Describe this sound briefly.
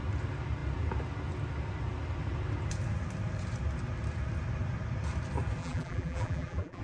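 A steady low rumble throughout.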